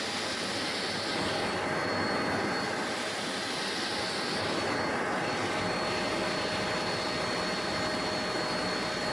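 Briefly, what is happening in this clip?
Hoover Spotless portable carpet spot cleaner switched on.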